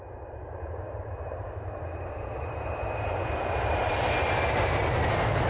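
Jet aircraft engine rush growing steadily louder, with a low rumble underneath and a thin whine that slides slightly down in pitch.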